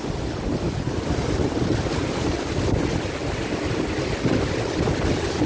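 Wind buffeting the microphone on the deck of the paddle steamer Neuchâtel under way, over the rush of water churned into its wake along the hull.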